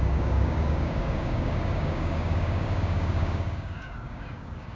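Deep, loud rumble of a large ship, starting suddenly and holding for about four and a half seconds before dropping away, followed by gulls calling faintly.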